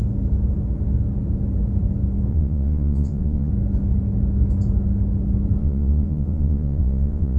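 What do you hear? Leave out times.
Steady low drone of a container ship's machinery heard aboard, with a constant hum tone over a deep rumble and a few faint ticks.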